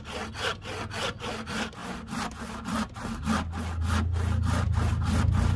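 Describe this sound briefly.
Hand saw cutting across a clamped Siamese rosewood blank with steady back-and-forth strokes, sawing a row of relief kerfs down to the marked handle outline.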